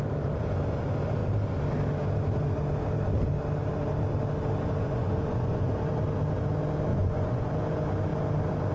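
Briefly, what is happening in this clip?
A car's engine and road noise heard from inside the cabin while driving at a steady pace: a continuous, even drone.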